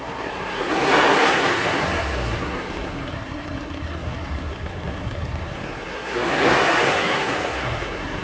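2018 Toyota C-HR's 2.0-litre four-cylinder engine idling and revved twice, about five seconds apart; each rev rises and falls back to idle.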